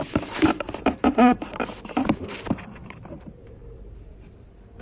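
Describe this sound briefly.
Things being handled on a desk: a quick run of light taps, clicks and knocks.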